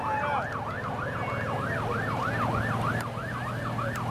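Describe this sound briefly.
Several sirens sounding together: a fast, repeating yelp overlapping slow wails that sweep down and up in pitch.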